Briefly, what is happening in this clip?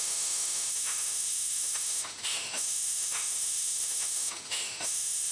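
Automatic perfume filling and crimping machine running.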